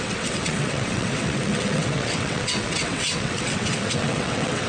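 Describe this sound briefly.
Metal clinks and scrapes of stainless steel camping cookware being handled: a perforated stove stand and cups knocking together, in a few short bursts over a steady rushing background noise.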